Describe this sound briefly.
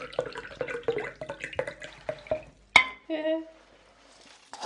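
Breakfast table sounds: a table knife scraping as Nutella is spread on a bread roll, with cutlery and dishes clinking.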